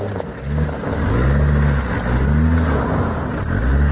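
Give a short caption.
An off-road 4x4's engine running with its pitch wandering.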